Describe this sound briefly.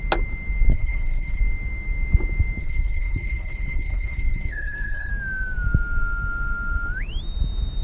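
Instek function generator driving an old speaker with a single pure tone that steps down in pitch as the frequency dial is turned: from very high to around 2 kHz, where it holds.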